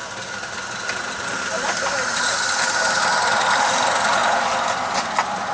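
A 16 mm scale garden-railway train running past on the track, its sound swelling and then easing. There is a sharp click near the end.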